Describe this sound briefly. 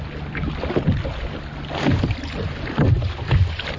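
Small waves slapping against the hull of a fishing kayak in irregular knocks, with wind on the microphone.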